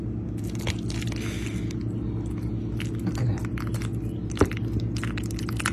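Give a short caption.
A serving spoon digging into baked cheese-topped casserole in a glass baking dish: soft crunching and scraping, with a few sharp clicks of the spoon against the glass.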